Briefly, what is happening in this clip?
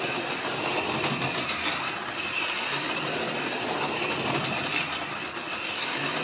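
Micro Scalextric HO slot cars running on plastic track: small electric motors whining steadily, with a rattle of the cars in the slots.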